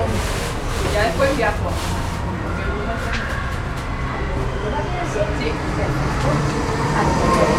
Sound effects > Human sounds and actions
MALLORCA BARRIO 07
Recorded around a mixed-use neighbourhood of Palma in the early evening. 4 lanes of traffic including busses driving by, the banging of flower market being dismantled can be heard sometimes. People talking etc. Recorded with a Zoom H6, compressed slightly
mallorca, background, foley, town